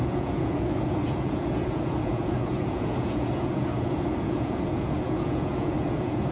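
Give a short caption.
Steady cabin roar of a Boeing 737-800 in flight, heard from inside the cabin near the front: rushing airflow and CFM56 engine noise with a constant low hum. It stays even throughout.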